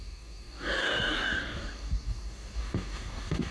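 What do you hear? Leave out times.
Steady high chirring of night insects.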